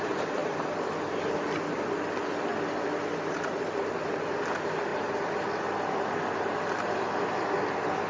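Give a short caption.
A car's engine running as it drives a cone slalom course.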